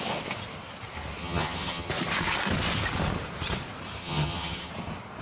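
Irregular crunching and rustling, loudest about two and a half seconds in.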